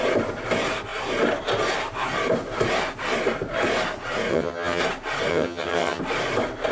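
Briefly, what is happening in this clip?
Steel scraper rasping back and forth across the old wooden body of an 1890s Edward Preston wooden jack plane, cleaning the surface.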